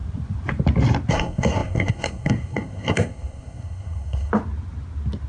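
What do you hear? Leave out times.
Scattered clicks and light metallic taps from handling a vape atomizer as it is unscrewed from the box mod's top connector and set down, with a few sharper knocks among them.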